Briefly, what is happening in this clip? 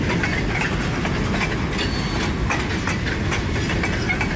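A freight train's empty covered grain hopper cars rolling past close by: a steady rumble of steel wheels on rail, with frequent clicks and clacks from the wheels.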